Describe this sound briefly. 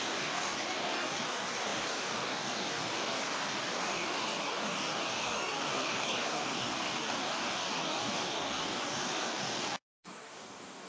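Muddy flash-flood water rushing, a steady loud wash of noise.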